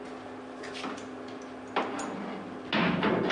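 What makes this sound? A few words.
air ratchet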